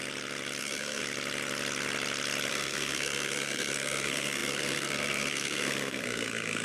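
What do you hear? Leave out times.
Zlin Z-326's Walter Minor six-cylinder inverted inline engine running steadily at taxi power.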